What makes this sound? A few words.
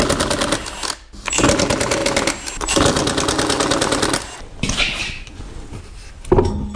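impact wrench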